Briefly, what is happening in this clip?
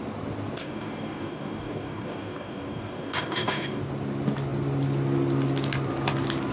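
Metal cutlery clinking against a glass bowl and a steel pot: a scatter of short, sharp clinks.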